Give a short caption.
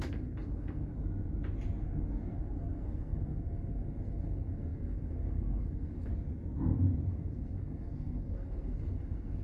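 A 1986 passenger lift running.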